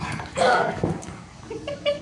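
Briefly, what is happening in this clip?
A dog barking.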